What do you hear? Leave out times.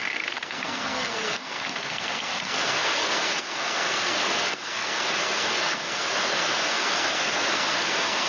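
Steady hiss of falling rain mixed with a rushing stream, with several sudden brief dips.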